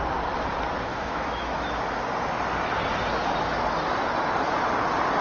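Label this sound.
traffic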